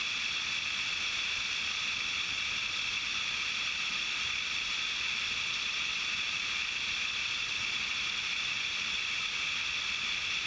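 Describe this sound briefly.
Steady, loud rush of airflow and airplane noise picked up by a camera mounted on the wing in flight, an even hiss-like roar that does not change.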